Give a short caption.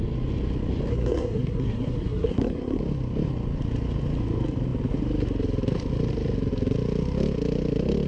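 Four-stroke enduro motorcycle engine running close to the helmet-mounted microphone, its note wavering with the throttle on a rough trail. Scattered knocks and rattles come from the bike bouncing over rocks and branches.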